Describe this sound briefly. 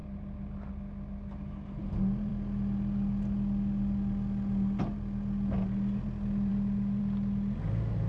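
Deere 318G skid steer's diesel engine running steadily.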